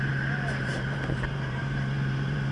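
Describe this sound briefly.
Robinson R44 helicopter heard from inside the cabin in flight: the steady drone of its piston engine and rotors, a constant low hum with a steady higher whine over it.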